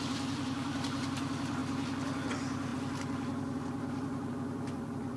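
Fishing boat's engine idling steadily with an even pulsing note, over a few light clicks and knocks from handling fish. A hiss runs alongside it and fades out about halfway through.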